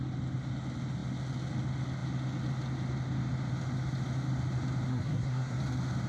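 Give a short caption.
New Holland combine harvester running as it cuts standing wheat, a steady low engine drone growing steadily louder as it comes close.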